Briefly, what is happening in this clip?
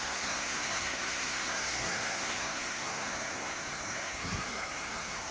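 A Mercedes-Benz panel van driving away through shallow floodwater: its tyres hiss and splash on the flooded road over a low engine note, and the sound fades steadily as it moves off.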